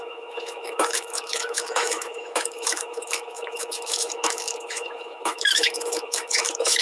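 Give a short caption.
Plastic and paper crinkling and rustling with scattered light taps as merchandise and packaging are handled.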